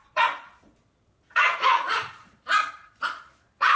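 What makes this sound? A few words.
dog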